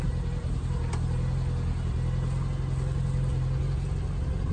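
Truck engine running steadily at low speed, a constant low hum.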